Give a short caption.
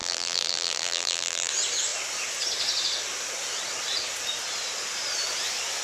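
Outdoor backyard ambience: many short bird chirps, on and off throughout, over a steady background hiss.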